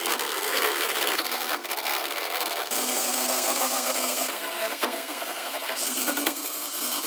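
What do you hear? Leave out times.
Wooden wheel blank spinning on a homemade drill-driven lathe while a hand chisel cuts into it, heard in short clips that change abruptly.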